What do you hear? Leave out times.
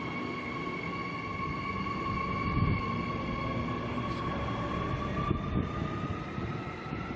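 Queensland Rail suburban electric train pulling away from the platform: its traction motors whine in steady tones over the rumble of the wheels.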